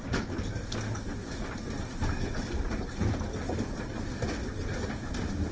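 Footsteps and shuffling of several people climbing the stairs of a narrow enclosed tunnel, irregular knocks over a steady low rumble.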